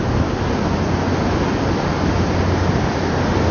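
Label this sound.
ambience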